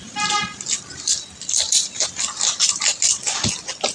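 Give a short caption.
Close mouth sounds of a person eating chole bhature with her hands: wet chewing and lip smacking, many short irregular clicks.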